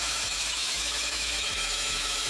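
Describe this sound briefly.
Holy Stone HS100 quadcopter's propellers buzzing as it climbs after auto takeoff.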